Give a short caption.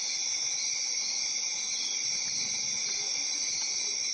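Insect chorus: several insects trilling steadily together at different high pitches, the highest one pulsing evenly, with no break.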